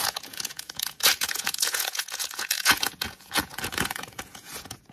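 A trading card pack's wrapper being torn open and crinkled by hand: a dense crackling that stops about five seconds in.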